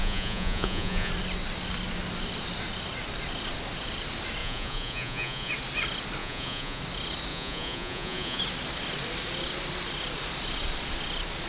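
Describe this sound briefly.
Field crickets and other insects chirping.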